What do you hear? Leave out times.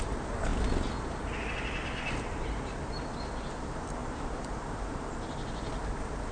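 Small birds chirping.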